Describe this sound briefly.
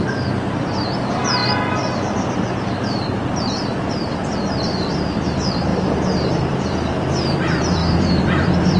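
Many birds chirping continuously in short high-pitched chirps, over a low engine hum that now and then rises and falls in pitch.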